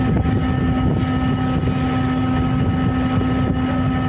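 Fishing vessel's engine and deck machinery running steadily: a loud, constant drone with a few fixed tones over a low rumble.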